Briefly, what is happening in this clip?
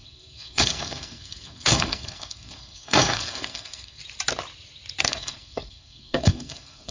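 Long-handled billhook chopping into green saplings.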